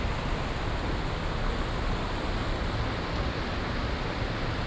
桃米紙教堂, 埔里鎮, Taiwan - Rainy Day
Rainy Day, The river
Puli Township, 桃米巷54號, 25 March